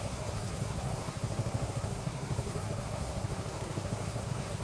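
Honda CB150R's single-cylinder engine idling with a fast, even putter, the bike standing still in traffic.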